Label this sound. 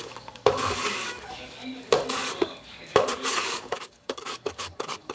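mandoline slicer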